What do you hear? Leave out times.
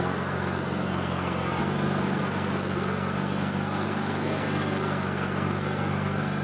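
Antique farm tractor engine running steadily under work.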